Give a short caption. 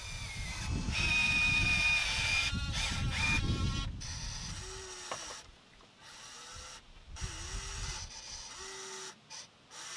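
Small electric motors of a 1/14-scale RC excavator whining in repeated short starts and stops, the pitch shifting as the boom, arm and bucket are worked.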